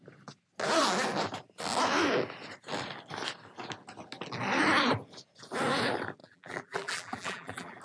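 Zipper on a padded fabric camera case being pulled open in several short pulls, with scraping and rustling of the case and its cardboard box.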